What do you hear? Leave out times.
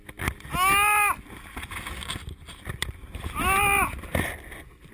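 A man crying out in pain.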